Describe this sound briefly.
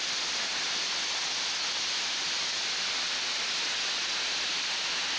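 F/A-18 Hornet's jet engines running at high power during an afterburner ground test. The sound is a steady, very loud rush that overloads the microphone into an even hiss.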